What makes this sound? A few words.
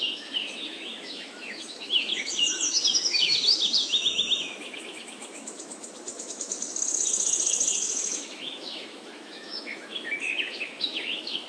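bird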